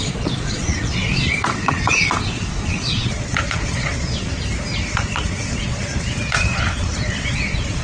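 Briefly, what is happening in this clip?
Metal ladle clinking and knocking against a metal pot of broth with boiled meat, sharp strikes at irregular intervals.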